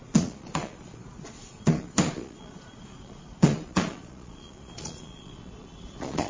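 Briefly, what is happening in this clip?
Plastic hard-shell carrying case's snap latches being flipped open.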